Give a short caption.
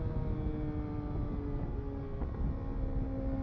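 Motorcycle engine running at steady road speed under a rush of wind noise, its pitch dipping and rising slightly a few times.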